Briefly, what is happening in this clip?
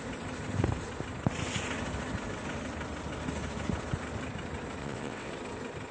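Rustling and crunching of tall grass and weeds as someone wades through the brush, with scattered knocks and a few sharper snaps over a steady low hum.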